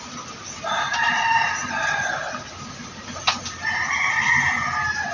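A rooster crowing twice, each crow about a second and a half long, with a short sharp click between the two crows.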